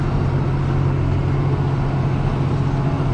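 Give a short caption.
Deutz-Fahr 6185 TTV tractor's six-cylinder diesel engine heard from inside the cab, running steadily with a continuous drone whose pitch wanders slightly.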